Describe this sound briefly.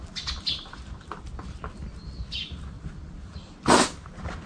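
Small birds chirping now and then in short calls, over low rumble and light rubbing and clicking from hands working in a Shiba Inu's fur.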